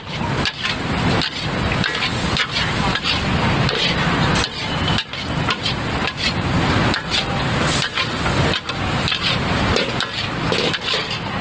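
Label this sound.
wok spatula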